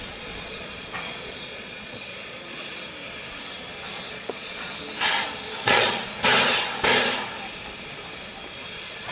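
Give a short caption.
A steam locomotive's tender and wagon rolling slowly past with wheel and rail clatter and a steady hum.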